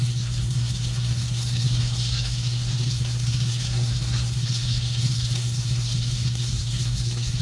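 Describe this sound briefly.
Potato-filled corn tortilla tacos frying in shallow hot oil in a skillet.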